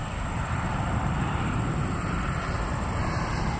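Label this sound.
jet airliner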